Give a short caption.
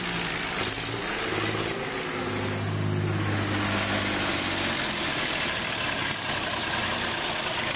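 Tractor diesel engine running on an 80% jatropha biodiesel, 20% fossil diesel blend, its pitch rising and falling as the engine speed changes.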